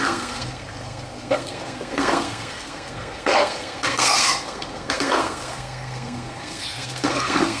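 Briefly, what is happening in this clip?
A metal ladle stirring fish curry in an aluminium pot, scraping and knocking against the pot in irregular strokes, a few of them sharp clanks.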